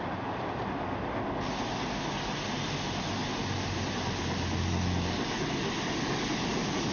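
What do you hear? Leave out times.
Steam locomotive working a train uphill and passing close by, its exhaust and running gear making a steady rushing noise that grows louder as it comes level.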